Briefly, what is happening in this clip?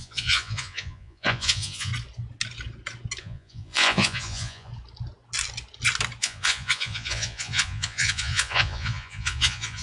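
Irregular light clicks and taps of small parts being handled: a MacBook Pro logic board and fan assembly being shifted and pressed into its aluminium case.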